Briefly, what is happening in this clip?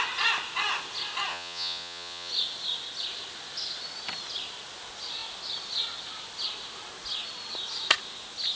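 Birds calling.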